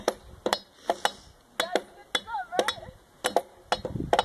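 An axe and a hatchet chopping into a dead fallen log: sharp wooden chops, about a dozen of them, two or three a second in an uneven rhythm as two people hack at once.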